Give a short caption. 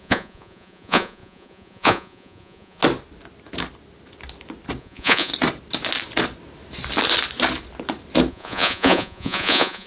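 Hands poking, pressing and squeezing a soft pink fluffy slime made with shaving foam, giving sticky crackles and pops.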